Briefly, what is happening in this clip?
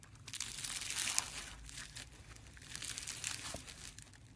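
Orange floam, slime packed with tiny foam beads, squeezed and pressed between the fingers, crackling and popping.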